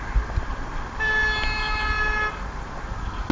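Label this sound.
car horn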